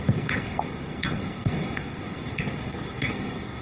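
Computer keyboard being typed on: about ten faint, separate key clicks at an uneven pace.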